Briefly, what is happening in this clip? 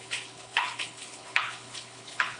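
Chef's knife dicing shallots on a cutting board.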